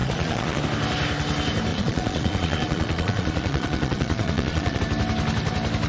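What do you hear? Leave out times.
Helicopter rotor chopping at a fast, even beat, with a steady engine hum under it.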